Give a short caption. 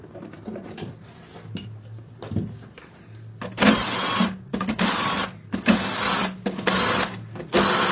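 Light clicks and handling of wires being fitted into terminals.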